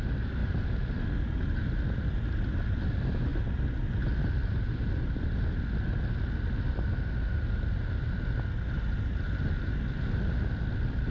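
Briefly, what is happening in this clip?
Honda NC750X's parallel-twin engine running as the motorcycle is ridden, with wind noise on the microphone.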